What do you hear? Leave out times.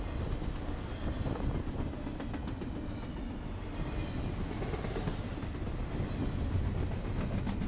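Double-stack intermodal freight train rolling past at speed: a steady rumble and clatter of the well cars' wheels on the rails.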